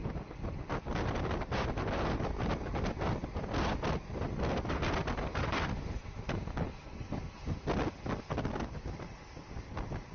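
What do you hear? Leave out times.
Train wheels clattering over rail joints with steady running noise, heard from a moving train as a freight train of tank wagons runs on the next track.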